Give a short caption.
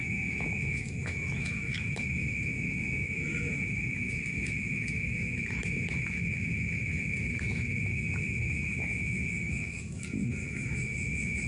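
Crickets trilling steadily in one unbroken high note.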